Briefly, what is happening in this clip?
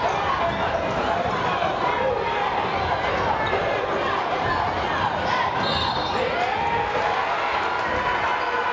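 A basketball dribbling on a hardwood gym floor over the steady chatter and calls of a large crowd in the stands.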